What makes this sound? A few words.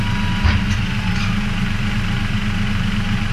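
engine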